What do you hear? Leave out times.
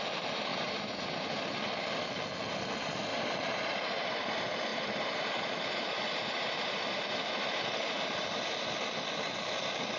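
Hand-held butane blowtorch burning with a steady hiss as its flame is played over a cast-iron engine block, burning off oil that keeps leaching out of the iron's pores.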